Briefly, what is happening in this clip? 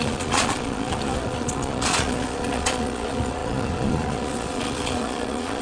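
1959 Doppelmayr short T-bar surface lift with Liftomat hangers running at its bottom station: a steady mechanical hum, with about five sharp clacks as the hangers come around the station and two brief higher whirring sounds.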